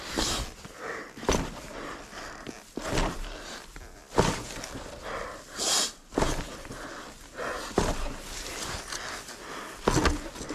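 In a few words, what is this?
footsteps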